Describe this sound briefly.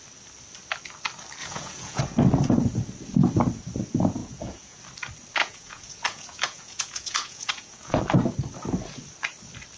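Wet squelching of soaked soap and thick lather squeezed by hands in several bouts, with sharp wet clicks and bubble pops between the squeezes.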